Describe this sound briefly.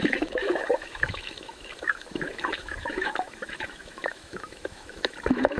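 Water sloshing and gurgling around a camera held underwater while swimming, sounding muffled.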